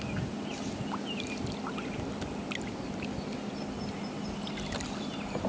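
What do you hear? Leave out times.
Water sloshing against a boat hull as a large flathead catfish is held in the river.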